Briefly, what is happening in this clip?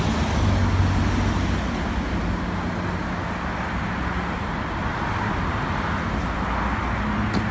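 Steady road traffic noise from surrounding streets.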